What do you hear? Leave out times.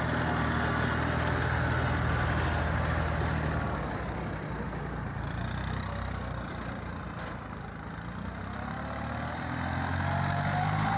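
Yanmar YM2020D compact tractor's diesel engine running.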